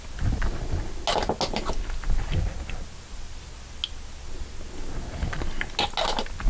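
Hands handling small plastic model-kit parts and a glue bottle close to the microphone: low rubbing and thumps, with two clusters of sharp plastic clicks, about a second in and again about five and a half seconds in.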